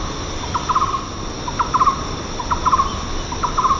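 Tropical rainforest ambience: an animal call repeating about once a second, each a short note followed by three or four quick clicks, over a steady high-pitched drone.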